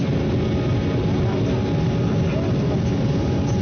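Steady engine and airflow noise inside the passenger cabin of an Embraer 190 jet airliner in flight, from its two turbofan engines.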